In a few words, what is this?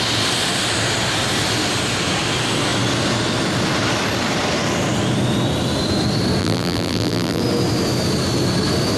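pulling tractor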